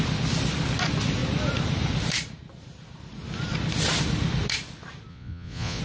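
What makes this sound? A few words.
bamboo toy gun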